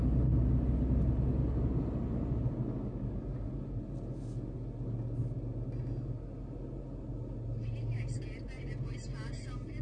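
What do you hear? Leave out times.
Truck engine running as the truck drives slowly along a road, a steady low rumble that swells and eases with the throttle.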